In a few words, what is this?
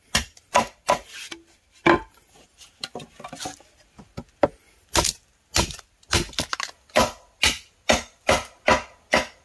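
wood chopping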